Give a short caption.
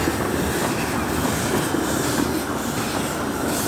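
10¼-inch gauge steam locomotive Waverley hauling a train of passenger coaches past and away.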